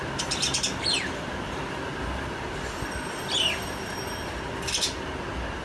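Small pet parrots chirping in their cage: a few quick bursts of rapid chirps and two short falling calls, over steady background noise.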